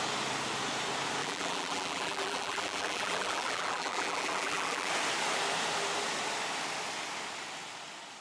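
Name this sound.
traffic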